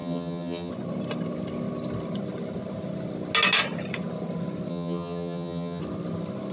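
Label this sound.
glass tray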